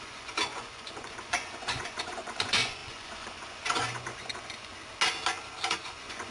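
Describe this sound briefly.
Hands removing a cooling fan and its wire guard from a finned aluminium heatsink: irregular clicks, taps and clinks of metal and plastic.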